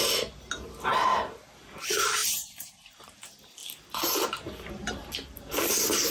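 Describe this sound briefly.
Close-miked mouth sounds of eating: a string of short wet slurps, sucks and lip smacks as pieces from a bowl of chicken soup are sipped and bitten, with brief pauses between them.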